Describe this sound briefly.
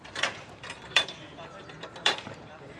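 Soccer ball being kicked on an arena court.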